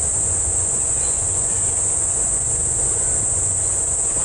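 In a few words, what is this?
insects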